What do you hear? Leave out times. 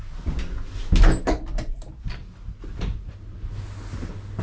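Interior door of a commuter train carriage being opened and passed through.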